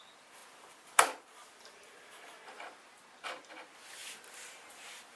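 Hand work on a wooden CNC frame while a part is fitted: one sharp knock about a second in, a lighter knock a couple of seconds later, and soft handling noise between.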